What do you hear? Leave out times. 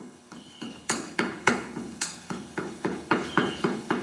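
Steel hand tools clicking and clinking on the nuts of a Dana 60 front axle's dust shield as they are loosened.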